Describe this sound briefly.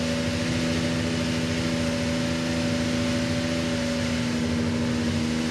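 McLaren MP4/2B Formula 1 car's TAG-Porsche 1.5-litre twin-turbo V6 idling steadily at an even pitch, with no revving.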